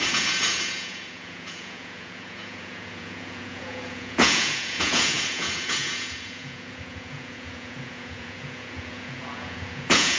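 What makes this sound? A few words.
barbell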